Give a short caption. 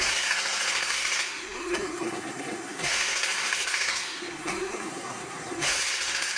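Air tool in a truck tyre shop running in bursts, a harsh mechanical rattle.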